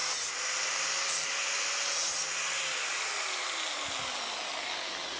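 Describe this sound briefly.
Angle grinder with a cutting disc slicing through a small piece of steel box-section tube, a steady loud grinding hiss throughout.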